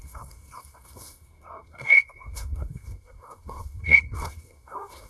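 Francolin (teetar) calling: a run of short, quick, downward-sliding chirps, several a second, broken twice by a loud, sharp high note about two seconds apart, the loudest sounds here, over a low rumble.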